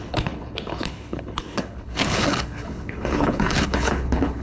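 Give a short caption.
Clear plastic tackle boxes being handled.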